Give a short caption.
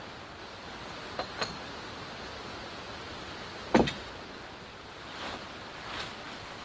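A tent peg being hammered into stony ground.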